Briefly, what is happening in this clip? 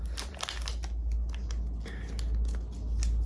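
Plastic packaging of a COVID-19 self-test kit being torn open and crinkled by hand: an irregular run of crackles and tearing sounds.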